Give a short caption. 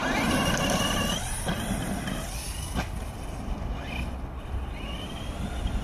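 Electric motor and drivetrain of an FTX Carnage RC monster truck whining as it is throttled over dirt jumps, the pitch rising and falling again and again.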